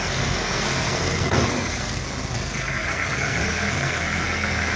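Diesel engine of a backhoe loader running steadily as it drives with a loaded front bucket, with a single clunk about one and a half seconds in. A higher-pitched noise joins the engine about three seconds in.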